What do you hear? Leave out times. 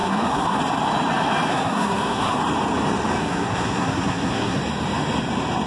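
CSX freight train cars rolling past on the rails: a steady, continuous noise of steel wheels on track.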